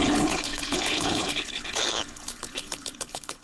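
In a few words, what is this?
water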